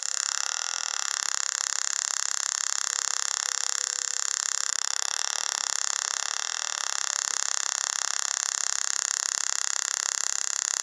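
Small transistor-driven tabletop Tesla coil running, its spark and corona from the top sphere making a steady, high-pitched buzzing hiss. It switches on suddenly at the start and holds unchanged.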